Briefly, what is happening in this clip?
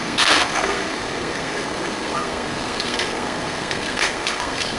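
Sharp, irregular snaps and clicks as fibrous thistle roots are peeled and trimmed by hand, strips pulled off the crisp root.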